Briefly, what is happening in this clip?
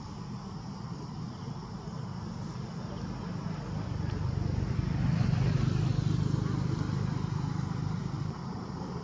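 Insects droning steadily.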